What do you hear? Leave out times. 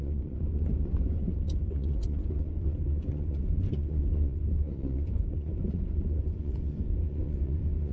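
Car driving on a gravel road: a steady low rumble from the engine and tyres on the dirt.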